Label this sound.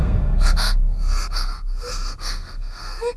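breathing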